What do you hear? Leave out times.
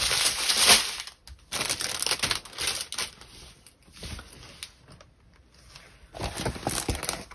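Plastic crinkling and rustling from handling the kit's packaging and canvas. It comes in two spells.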